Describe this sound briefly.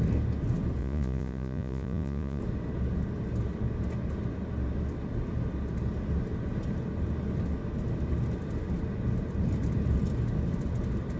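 Steady low rumble of a car driving slowly, its road and engine noise heard from inside the cabin.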